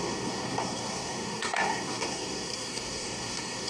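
Two sharp metallic clicks close together about one and a half seconds in, a hand tool knocking against the metal parts inside an old DC welder, over faint steady insect chirping.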